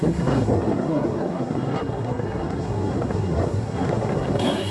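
Wind buffeting the phone's microphone on a moving motorbike, with the bike's engine and road noise underneath. A brief high-pitched buzz comes in near the end.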